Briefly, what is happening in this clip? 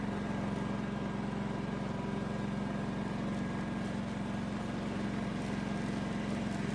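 Riding lawn mower's small engine running at a steady speed, a constant hum that doesn't change in pitch.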